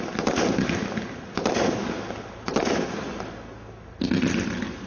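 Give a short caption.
'Ultimate Warrior' Cat 3 combination Roman candle firework firing.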